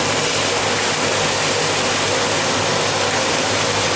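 Chopped vegetables frying in olive oil in a pot, a steady sizzle.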